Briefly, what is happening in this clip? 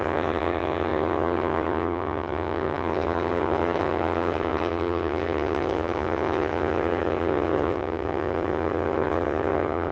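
Four CFM56-5C turbofans of an Airbus A340-300 running at idle as the airliner taxis: a steady, loud jet rumble with faint whining tones that drift slightly in pitch.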